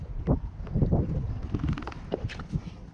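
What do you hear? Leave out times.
A man breathing hard and grunting with effort as he wades through deep mud and clambers back into a kayak, with scattered knocks and scrapes against the hull.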